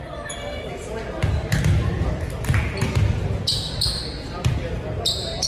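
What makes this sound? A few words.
ball bouncing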